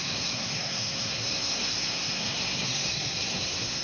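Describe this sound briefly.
Aircraft turbine engine running steadily: a high, unchanging whine over a loud, even rush of noise.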